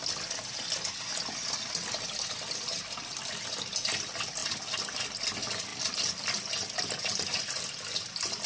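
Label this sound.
water tap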